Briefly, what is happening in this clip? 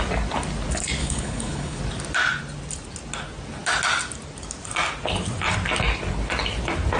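A person biting and chewing dry white chalk blocks with loud crunches. A few sharp bites come first.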